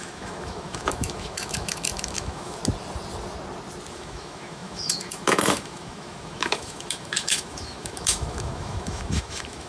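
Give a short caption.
Pressure-washer trigger gun being assembled by hand: brass quick-connect fittings and a plastic nozzle adapter clicking and clinking as they are handled and snapped together.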